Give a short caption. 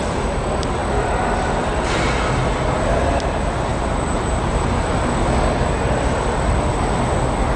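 Steady, loud rumbling ambience of a busy cattle-show hall, with a few brief clicks and knocks.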